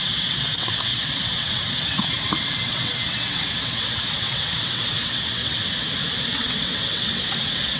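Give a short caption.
A steady, high-pitched insect chorus buzzing without a break, over a low background rumble.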